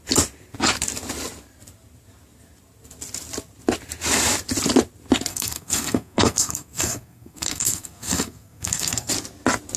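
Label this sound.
slime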